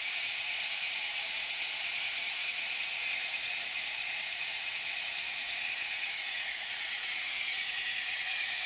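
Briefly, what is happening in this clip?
Small DC electric motor and plastic gear train of a homemade tracked tractor model running, a steady high-pitched whine with gear chatter.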